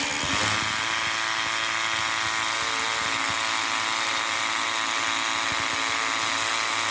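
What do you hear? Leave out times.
Electric woodworking power tools running with a steady motor hum that changes pitch and loudness at several points.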